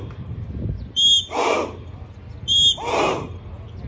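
A drill whistle blown in short blasts, each answered about half a second later by a large group of martial-arts trainees shouting in unison, in a steady cycle about every one and a half seconds: a shout right at the start, then two whistle-and-shout pairs.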